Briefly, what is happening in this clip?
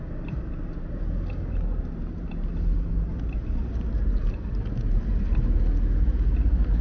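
City street traffic.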